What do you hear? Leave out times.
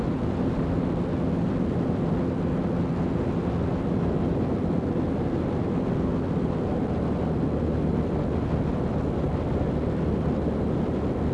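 Zenith CH 750 Cruzer light aircraft in level flight: steady drone of its engine and propeller.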